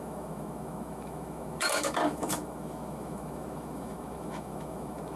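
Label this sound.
plastic parts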